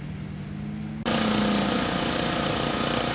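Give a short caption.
Engines of off-road competition vehicles running on a dirt track.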